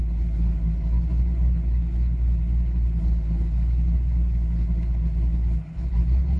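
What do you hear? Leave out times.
Fuel-injected car engine idling steadily, heard from inside the cabin.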